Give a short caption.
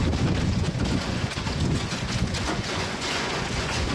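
Hail and heavy rain pelting wet pavement: a dense, steady hiss and patter.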